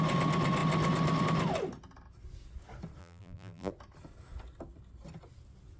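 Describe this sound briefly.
Brother SM2700 sewing machine stitching at speed.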